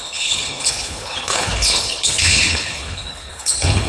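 Badminton singles rally on a wooden sports-hall floor: sneakers squeaking, racket strikes on the shuttlecock, and heavy footfalls. The loudest footfalls come about two and a half and four seconds in.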